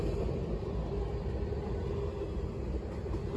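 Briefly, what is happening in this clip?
Freight cars (boxcars, covered hoppers and tank cars) rolling past close by: a steady, loud rumble and clatter of steel wheels on the rails, with a steady ringing tone from the wheels and rails.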